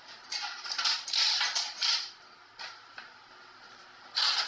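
Rustling and brushing right on a phone's microphone, in a run of short noisy bursts, as long hair sweeps over the phone.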